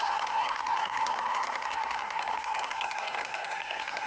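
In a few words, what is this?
audience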